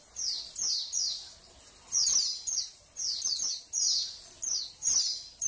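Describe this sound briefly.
Female white-eye (pleci) calling: short, high chirps, each sliding down in pitch, given singly and in quick runs of two to four. This is the female call that white-eye keepers play to set males singing.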